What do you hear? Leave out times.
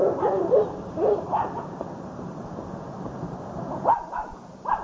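A dog yipping and barking in two short bouts.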